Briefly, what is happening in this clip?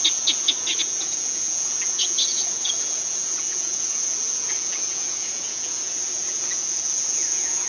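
A steady, shrill insect drone.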